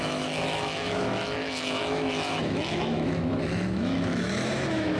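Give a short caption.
Lifted mud-bog trucks running hard through a mud pit, their engines revving and rising and falling in pitch as the drivers work the throttle.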